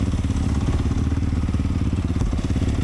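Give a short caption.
Dirt bike engine running steadily as the bike is ridden, loud and close to the microphone.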